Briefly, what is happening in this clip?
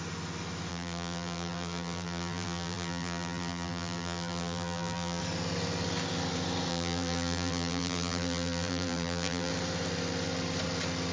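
Ditch Witch SK600 mini skid steer running steadily under load, driving a flail mower attachment that spins and chops through tall grass and weeds.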